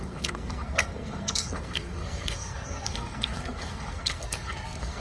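A person eating by hand: faint chewing, with scattered soft clicks and squishes of fingers working rice and curry on a plate.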